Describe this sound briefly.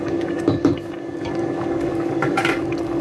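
Pot of mung bean soup bubbling at a boil while a wooden ladle stirs it.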